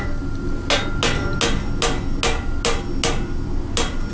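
Light hammer taps on thin welded sheet steel, about ten sharp taps at an uneven two or three a second, some leaving a faint metallic ring, as the ear of a sheet-steel horse head is worked into shape.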